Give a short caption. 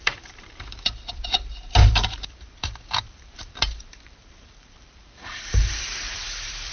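Rusty sheet-metal parts of a model locomotive being handled and set down on a workbench: light metallic clinks, taps and scrapes.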